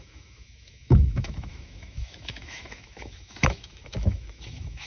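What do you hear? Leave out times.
Scattered knocks, clicks and rubbing from handling around a car's front seat.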